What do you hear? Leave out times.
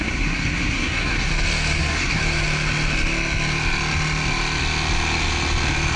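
Dirt bike engine running as the bike rides over rough ground.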